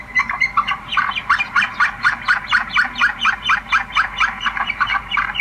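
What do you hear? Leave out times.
Eagle calling at its nest.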